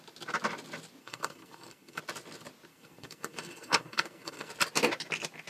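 Small clicks, taps and scratching of hard plastic parts and a screwdriver as a cheap plastic one-hand quick clamp is unscrewed and taken apart, with a few sharper clicks in the second half.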